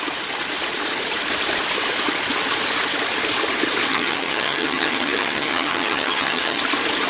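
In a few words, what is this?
stream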